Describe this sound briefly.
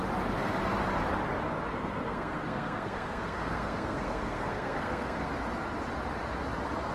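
Traffic on a busy city street.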